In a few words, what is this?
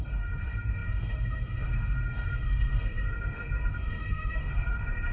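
siren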